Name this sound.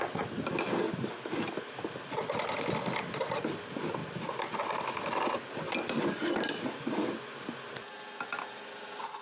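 power tool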